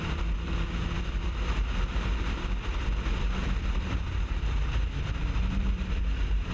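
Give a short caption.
Mazda Miata race car's four-cylinder engine running hard on track. The pitch climbs steadily under acceleration and drops several times at gear changes and braking.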